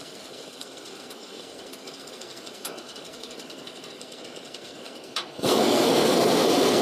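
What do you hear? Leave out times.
Hot-air balloon's propane burner firing.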